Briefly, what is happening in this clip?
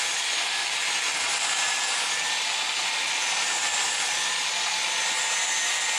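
Cordless drill spinning a foam polishing pad loaded with rubbing compound against a plastic headlight lens.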